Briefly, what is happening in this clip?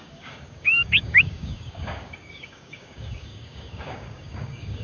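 Sooty-headed bulbul calling.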